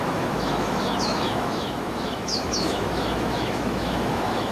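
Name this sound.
birds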